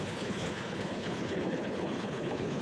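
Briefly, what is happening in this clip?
Coal hopper cars of a freight train rolling past close by: steel wheels running on the rails in a steady, loud noise that does not let up.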